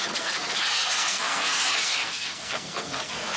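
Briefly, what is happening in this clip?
Turbo Blaster motorcycle dryer blowing a steady hiss of air out of its hose nozzle, blasting water off a soaking-wet motorcycle's bodywork. The rush rises and falls and goes into rapid fluttering now and then.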